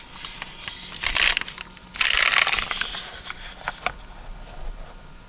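A TGR x Monokei Tomo mechanical keyboard being lifted and flipped over by hand onto a desk mat: two stretches of scraping and rustling, the louder one about two seconds in, with a few light knocks and clicks.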